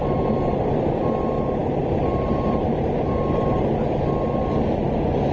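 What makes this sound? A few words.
backup alarm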